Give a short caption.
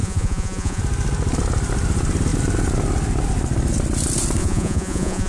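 Trials motorcycle engines running at low revs, the throttle opening and closing at intervals so the engine note rises and falls.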